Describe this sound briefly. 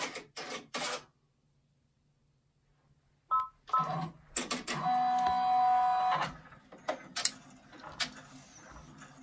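Brother PR655 multi-needle embroidery machine starting its final run: a couple of short beeps and a brief motor whir.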